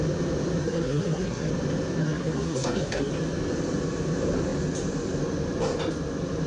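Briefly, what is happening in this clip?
NS SGM Sprinter electric multiple unit running along the track, heard from inside the driver's cab: a steady, loud rumble of wheels and running gear with a hum, broken by a few sharp clicks.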